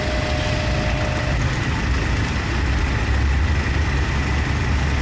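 Steady low rumble of outdoor background noise, with a faint high steady tone running through it.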